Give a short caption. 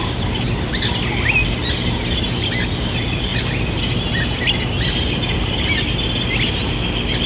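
Dense chorus of many birds chirping at once, a continuous mass of short high calls, over a faint steady low hum.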